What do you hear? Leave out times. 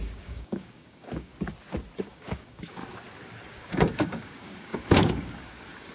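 Rubber-booted footsteps thumping down wooden steps.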